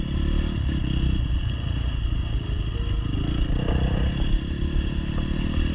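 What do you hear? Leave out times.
Dirt bike engine running under way.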